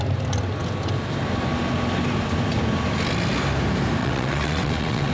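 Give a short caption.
Pro stock 4x4 pulling truck's big-block V8, carbureted through a single four-barrel, held at high, steady revs under full load while dragging the sled.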